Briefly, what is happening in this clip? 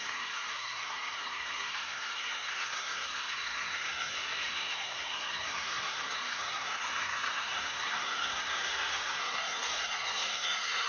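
HO-scale model freight train rolling on track.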